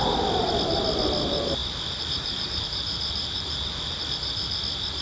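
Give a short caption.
A steady night chorus of insects, high-pitched and finely pulsing without a break. Over it, a lower tone slides up and back down.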